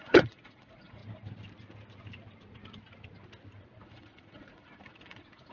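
Screwdriver work on a metal wall-lamp bulb holder: one sharp knock a little under half a second in, then faint scattered clicks and scrapes of the tool and metal parts being handled.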